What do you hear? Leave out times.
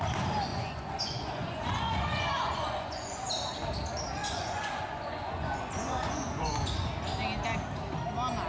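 Basketball game play in a large, echoing gym: the ball bouncing on the hardwood court amid a steady mix of players' and spectators' voices.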